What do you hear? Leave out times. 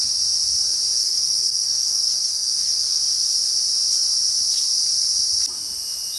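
Steady high-pitched chorus of insects in forest.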